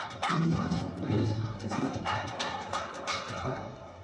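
Potatoes thudding and clattering irregularly inside a stainless-steel French fry cutting machine as they are fed in and sliced into strips, over the steady hum of the running machine.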